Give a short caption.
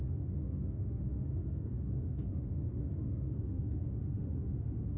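Steady low rumble of cabin noise inside a Boeing 787 Dreamliner, from its two GEnx-1B engines and the air rushing past the fuselage.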